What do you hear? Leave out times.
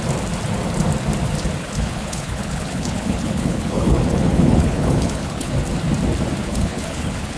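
Steady rain falling.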